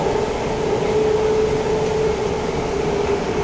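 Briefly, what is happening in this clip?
Inside an SMRT C151 metro train carriage while the train runs between stations: steady running noise of the car.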